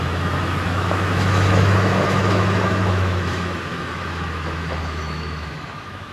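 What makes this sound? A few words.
pickup truck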